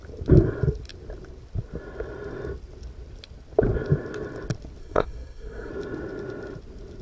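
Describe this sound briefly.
Muffled underwater sound picked up through an action camera's housing: water rushing and sloshing with many short knocks and clicks as a speared grouper is handled on the spear shaft.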